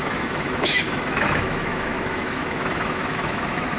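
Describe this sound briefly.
An engine running steadily.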